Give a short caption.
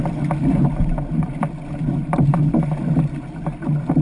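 Outrigger canoes paddled at race pace: rushing water and paddle splashes, with many short knocks and splashes running through a steady rush.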